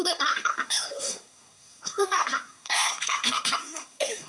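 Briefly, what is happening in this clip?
Young children laughing, a baby's laugh among them, in two long fits.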